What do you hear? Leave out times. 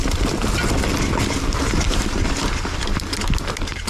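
Mountain bike rolling down a rocky dirt trail: tyre noise on dirt and stones with irregular rattles and knocks from the bike as it goes over bumps.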